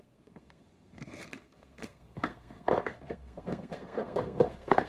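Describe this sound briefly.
Clear plastic jewellery packets crinkling and rustling as they are handled.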